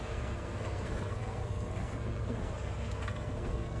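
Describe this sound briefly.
Fishing boat's engine running steadily, a low hum with a steady higher whine over it, with a few faint knocks.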